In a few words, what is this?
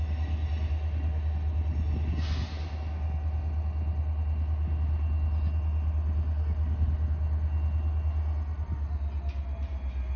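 diesel locomotive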